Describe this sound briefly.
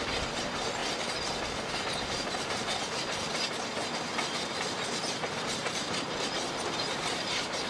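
Caterpillar crawler bulldozer running, its diesel engine under a dense, steady clatter of its steel tracks.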